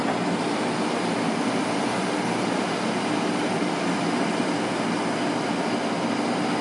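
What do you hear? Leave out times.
A 2015 John Deere 310SL backhoe loader's diesel engine running steadily and loudly while the rear backhoe boom and bucket are worked on the hydraulics.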